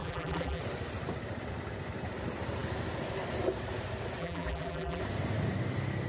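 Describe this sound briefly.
Engines of slow traffic running close by, heard from inside an auto-rickshaw.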